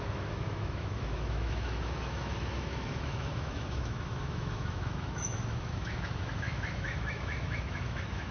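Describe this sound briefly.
Steady low outdoor rumble.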